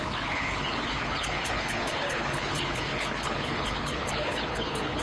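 A steady low engine rumble, like a distant aircraft or traffic, with a run of quick, faint high ticks through the middle.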